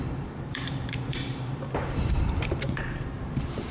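Light metallic clicks and taps, a handful of sharp ones in the first second and a half and fainter ones later, from small valve parts and a hand tool being handled during disassembly of an auto air valve, with a brief soft rustle about two seconds in.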